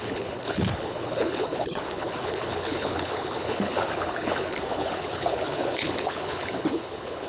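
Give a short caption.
Shallow rocky stream flowing, with scattered sharp clicks over the water sound.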